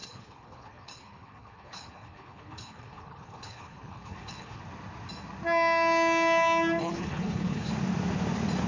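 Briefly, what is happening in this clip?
A passenger train approaching, growing louder.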